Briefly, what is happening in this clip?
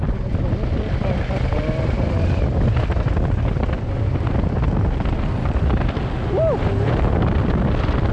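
Kawasaki Versys 650 parallel-twin engine running steadily under way on a gravel road, mixed with heavy wind noise buffeting the microphone.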